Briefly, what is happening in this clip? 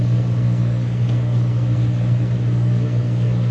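A steady low electrical hum from an appliance running, unchanging throughout.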